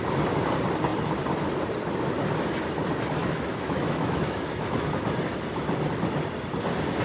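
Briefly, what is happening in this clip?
Goods train running past at speed.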